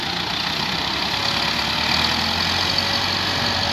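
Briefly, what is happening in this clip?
Massey Ferguson farm tractor diesel engines running, the revs climbing in long slow pulls and easing off again, as when working with a heavily loaded soil trolley.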